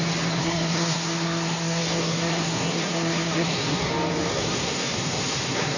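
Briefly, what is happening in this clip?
Haas SL-30M CNC lathe spindle spinning the chuck at about 1500 RPM, a steady whirring hiss.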